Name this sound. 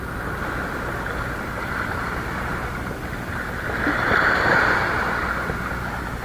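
sea waves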